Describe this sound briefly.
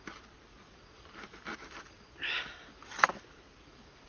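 Stone pestle pounding chilies and garlic in a stone mortar.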